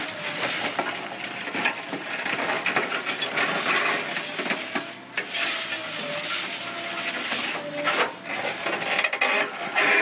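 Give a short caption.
Hydraram HFP-20V fixed hydraulic pulverizer on an excavator crushing reinforced-concrete rubble: a dense, continuous run of cracks and knocks from breaking concrete, with a wavering mechanical whine underneath.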